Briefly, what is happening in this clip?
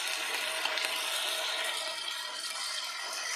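Batter-coated cauliflower florets deep-frying in hot oil.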